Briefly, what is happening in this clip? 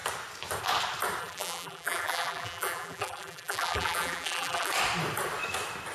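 Table tennis rally: the ball clicking off the table and the bats in quick succession, one bat faced with Nittaku Monophonic pimpled rubber, each hit echoing in the sports hall.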